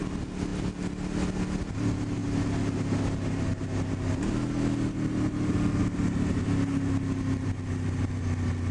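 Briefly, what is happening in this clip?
Honda VFR800's V4 engine under way on the move. Its note rises and falls repeatedly as the throttle opens and closes, with several sudden steps in pitch at gear changes.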